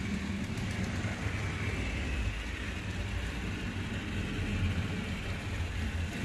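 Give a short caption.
HO-scale model train running on the layout track.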